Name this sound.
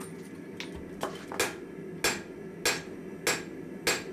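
hammer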